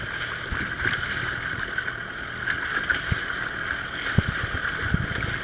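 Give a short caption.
Small boat's motor running steadily under way, a constant whine with occasional light knocks from the hull on the chop.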